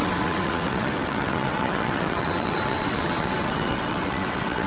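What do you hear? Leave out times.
Madrid Metro Line 5 2000-series train arriving in an underground station.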